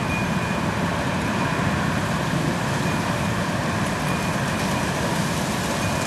Pod Borinou, Nitra, Slovensko - December wind
Nitra, Slovakia, (6.12.2020, 22:30)
Recorded with AT4022s and MixPre6